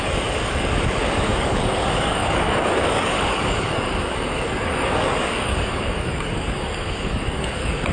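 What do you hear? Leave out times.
Wind rushing over a bike-mounted camera's microphone while cycling, with the low rumble of riding over pavement and a few sharp clicks and rattles over bumps.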